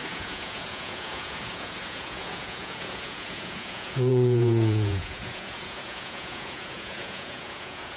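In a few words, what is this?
waterfall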